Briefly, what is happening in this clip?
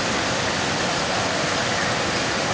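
Steady outdoor background hiss with a constant thin high whine.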